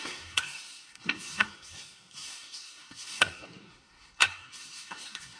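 Metal clinks, knocks and scraping of a churn drill's main-shaft clutch parts being handled, with a few sharp clicks, the loudest about four seconds in.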